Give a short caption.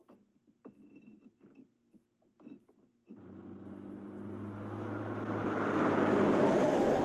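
Crinkling of a paper bag and small knocks against brick as it is pushed into a fireplace.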